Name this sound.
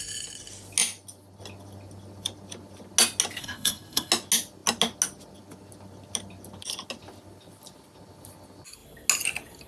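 spoon on plate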